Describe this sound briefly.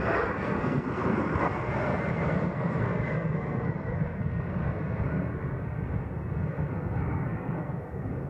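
McDonnell Douglas MD-11 trijet's engines at take-off power during climb-out.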